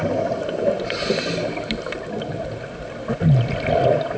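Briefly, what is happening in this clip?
Muffled rushing water noise picked up by a camera held underwater.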